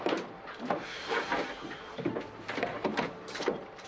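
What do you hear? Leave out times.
Knocks, thumps and muffled movement as people climb out of a sailboat cabin.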